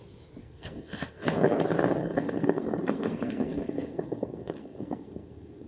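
A kitten's claws scrabbling and scratching on the corrugated cardboard pad of a round scratcher toy. It starts about a second in, is loudest for a couple of seconds, then trails off.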